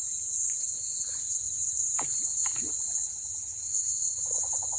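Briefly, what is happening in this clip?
Night insect chorus.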